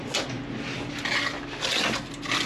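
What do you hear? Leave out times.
Irregular scraping, rubbing and clicking as a tape measure is handled and laid against a block partition wall to measure the distance to the corner.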